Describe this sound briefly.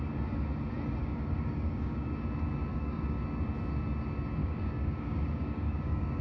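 Steady cabin noise of an Airbus A319 climbing out after takeoff, heard inside the cabin: a deep, even rumble of airflow and its CFM56 turbofan engines, with a few faint steady whining tones above it.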